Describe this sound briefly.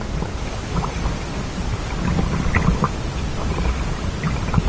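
Water lapping against a small craft moving slowly on a lake, with scattered light splashes over a steady low rumble.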